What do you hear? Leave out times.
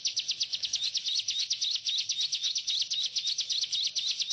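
Ciblek (prinia) singing a long, fast, high-pitched trill of rapidly repeated notes, broken by brief pauses a few times.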